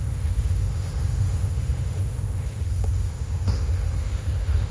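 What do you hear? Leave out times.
Outdoor forest ambience: a steady low rumble with a few soft clicks.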